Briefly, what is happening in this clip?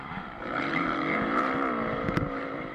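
A Honda CRF250's four-stroke single-cylinder engine, heard from on the bike while it is ridden on a dirt motocross track.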